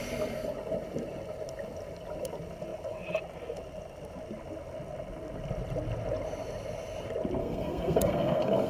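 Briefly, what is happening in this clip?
Underwater ambience heard through a diving camera's housing.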